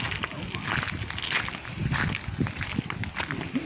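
Footsteps of people walking over rough ground, a run of irregular short steps, with brief faint voices in the background.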